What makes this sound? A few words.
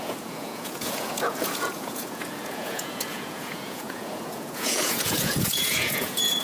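handling noise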